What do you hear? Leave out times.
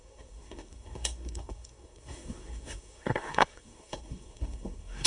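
Hands rustling and scraping at a galley locker.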